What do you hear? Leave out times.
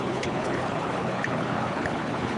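Steady road traffic noise, with short ticks now and then that fit footsteps on the paved path.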